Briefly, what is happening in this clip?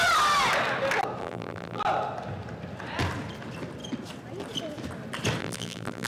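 Table tennis rally.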